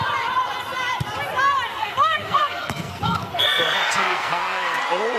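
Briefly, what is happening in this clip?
Indoor volleyball rally: the ball is struck several times in sharp hits, shoes squeak on the court, and players call out over arena crowd noise.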